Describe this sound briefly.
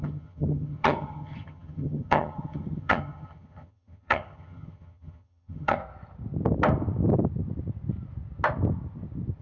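Hand hammer striking steel on a fishing boat's deck.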